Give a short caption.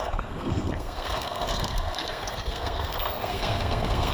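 Outdoor city-square ambience: a steady low rumble with scattered light clicks and taps over it.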